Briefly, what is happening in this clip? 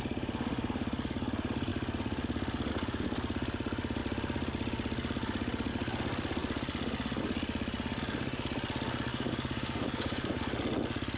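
Husqvarna FE 350 dirt bike's single-cylinder four-stroke engine running steadily at low revs while it is ridden slowly over a rocky trail.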